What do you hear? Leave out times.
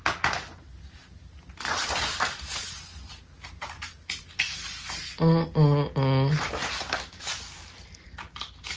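Glossy photobook pages being turned by hand, with soft paper rustles and slides several times.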